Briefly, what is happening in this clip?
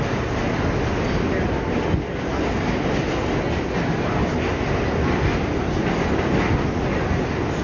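New York City subway train running at speed through a tunnel, heard from inside a car as another train runs alongside on the next track: a steady loud rumble with scattered clicks from the wheels on the rails.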